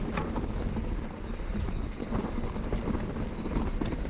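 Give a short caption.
Mountain bike rattling and clattering over a rough, rocky dirt trail, with tyres crunching on loose gravel and many small knocks from the bike, over a steady low rumble of wind on the microphone.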